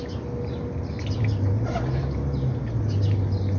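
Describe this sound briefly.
Outdoor background sound.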